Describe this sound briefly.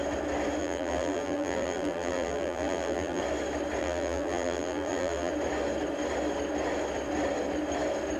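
Horizontal milling machine taking a cut with a reground horizontal mill cutter on the arbor: a steady running hum with a constant tone under the clatter of the teeth biting the work. The cutter is being tried out after regrinding and is still not completely round.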